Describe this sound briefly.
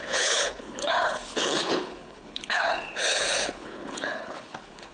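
A person breathing out and in sharply through the mouth and nose after eating very spicy food.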